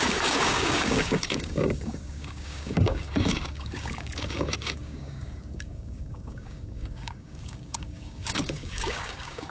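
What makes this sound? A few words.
fish splashing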